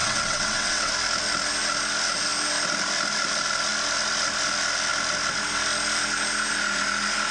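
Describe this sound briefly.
A power tool starts suddenly and runs steadily, cutting through a cast iron sewer pipe, with a steady whine over the grinding noise of the cut.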